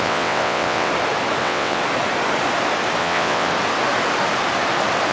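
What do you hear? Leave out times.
Middle Fork Snoqualmie River rushing over its rocky bed: a steady, even roar of fast water.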